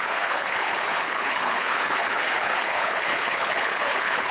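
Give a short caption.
Audience applauding steadily after a speech.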